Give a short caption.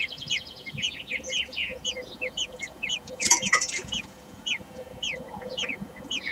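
Eurasian blackbird nestlings begging.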